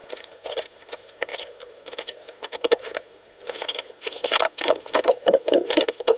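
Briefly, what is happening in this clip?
Loose dirt and small stones scraping and rattling as they are dug out from under a rock ledge. The sound comes in rapid runs of short scratches and clicks.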